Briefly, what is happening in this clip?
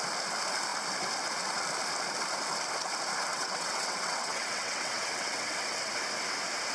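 Mountain headwater stream rushing over boulders and small cascades: a steady, even rushing noise.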